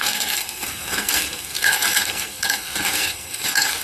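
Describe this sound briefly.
LEGO Technic axle-sorting machine running: a dense, continuous clatter of many small plastic axles and parts rattling and clicking against each other.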